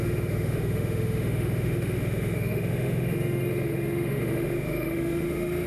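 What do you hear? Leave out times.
Suzuki M800 motorcycle's V-twin engine running at road speed, heard from a camera mounted on the bike, its pitch rising and falling as the speed changes, with heavy wind noise on the microphone.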